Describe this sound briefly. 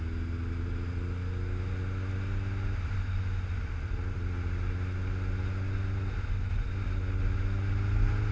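Kawasaki ZX-14 inline-four engine heard from the rider's seat while riding.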